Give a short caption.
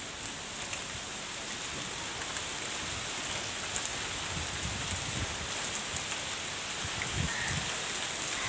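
Steady rain falling: an even hiss dotted with many small drop ticks.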